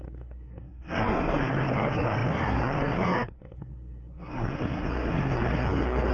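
Ultraprobe ultrasonic detector's headphone output from a contact probe on a hydraulic valve: a steady rushing hiss that comes on about a second in, stops for about a second, then comes back and holds. These are reference readings taken on good valves to set a standard.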